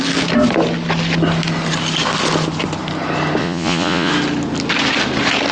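Footsteps and the rustle and knock of plastic nursery pots and leafy plants being handled and set down on pavement, with the loudest knock about half a second in. A steady low hum sounds behind it.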